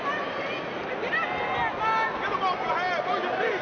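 Spectators in a large arena shouting and yelling, several raised voices overlapping over a steady crowd noise.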